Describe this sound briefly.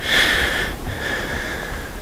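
A person breathing hard close to the microphone: three noisy exhales.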